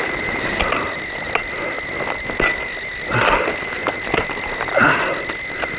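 Ice axe picks striking snow-covered ice, with snow crunching as the climber moves: a series of sharp knocks about a second apart, the loudest nearly two and a half seconds in.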